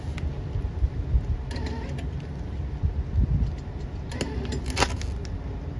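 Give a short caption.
Flux-core wire-feed welder tack-welding the broken steel branch chute of a chipper shredder.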